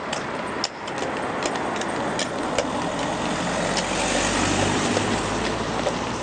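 A car driving past close by, its engine and tyre noise swelling to a peak about halfway through and then fading, over the irregular clip-clop of horses' shod hooves walking on the road.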